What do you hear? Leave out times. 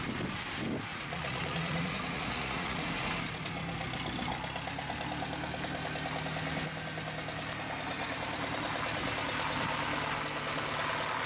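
Older farm tractor's engine running steadily as the tractor is driven slowly past.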